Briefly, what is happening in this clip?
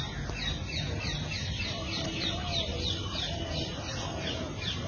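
Bird calling.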